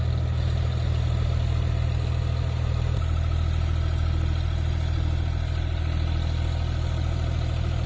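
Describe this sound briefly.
John Deere 5050D tractor's three-cylinder diesel engine running steadily while driving a Shaktiman rotavator through the soil.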